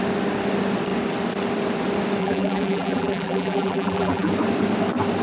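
Small scissors snipping thin card, faint clicks and scratches of the blades and paper, with a cluster of clicks and one sharper click about four and a half seconds in.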